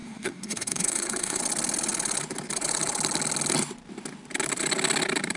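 Small wooden pick scraping rapidly inside the spring channel of a rusty Colonial Barlow pocket knife, working the rust loose. A run of fast scratchy strokes, with a short break about three and a half seconds in before the scraping starts again.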